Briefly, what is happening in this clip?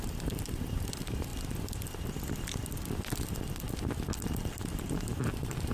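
Wood fire burning, with a low steady rumble of flames and scattered crackles.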